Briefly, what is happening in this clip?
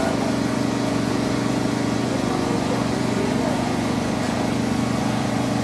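An engine running steadily at a constant pitch, a loud, even drone.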